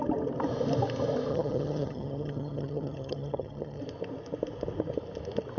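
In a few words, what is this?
bubbles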